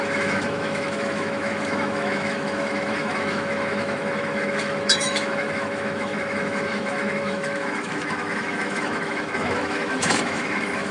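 Suspended monorail ride car running along its overhead track: a steady mechanical hum of its drive with several held tones, one of which drops out about two-thirds of the way through. A sharp click comes near the middle and a knock near the end.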